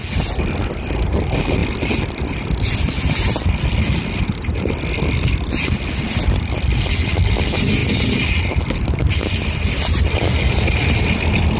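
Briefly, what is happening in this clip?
Wind buffeting the microphone: a steady, uneven low rumble with a faint hiss above it.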